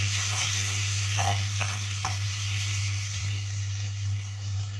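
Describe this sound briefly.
Fried minced garlic and its hot fat hitting a pot of taro in duck broth, sizzling.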